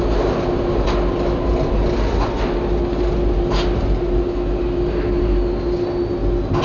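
Toronto subway train running out of a station into the tunnel, heard from on board: a steady rumble and hum with several sharp clicks scattered through it.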